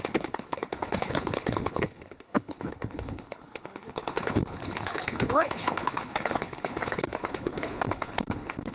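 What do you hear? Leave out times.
Paintball markers firing.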